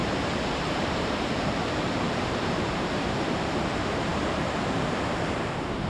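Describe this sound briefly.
River water rushing steadily and loud, a dense, even sound without breaks.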